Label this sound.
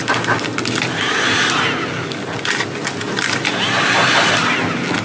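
vinyl sticker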